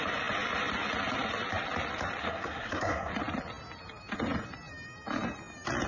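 Fireworks going off: dense crackling with many sharp bangs, thinning out about three and a half seconds in, then a few louder bursts near the end.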